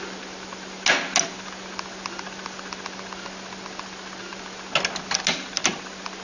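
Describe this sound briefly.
Mechanical clicks and clunks of the Akai CS-M40R cassette deck's piano-key transport buttons and counter reset button being pressed and released.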